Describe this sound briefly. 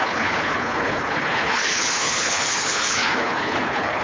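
Heavy rain falling steadily on corrugated metal roof sheets, a dense, even hiss.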